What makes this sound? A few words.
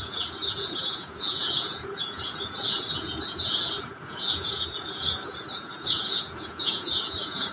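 house sparrow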